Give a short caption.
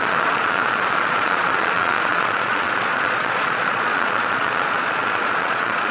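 Heavy rain pouring steadily onto paving and trees, a dense, even hiss.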